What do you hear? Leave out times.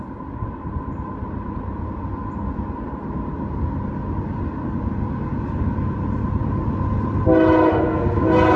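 A diesel freight train approaching and passing, getting steadily louder.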